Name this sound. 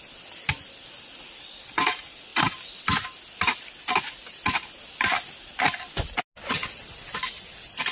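hoe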